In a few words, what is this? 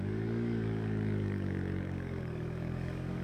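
motorcycle engine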